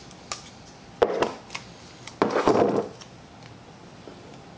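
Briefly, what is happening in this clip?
Red-handled tin snips cutting strips from a roll of double-sided foam mounting tape: a few short blade clicks.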